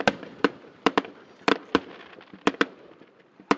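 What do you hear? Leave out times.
Fireworks display.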